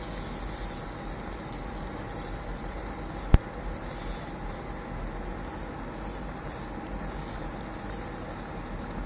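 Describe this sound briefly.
Water boiling in a non-stick kadai with vermicelli just added to cook, a steady bubbling hiss.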